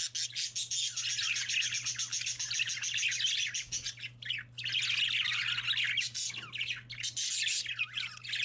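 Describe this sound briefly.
Several male budgerigars warbling and chattering, a dense high-pitched run of rapid chirps and clicks that carries on almost without a break, with only a few short pauses.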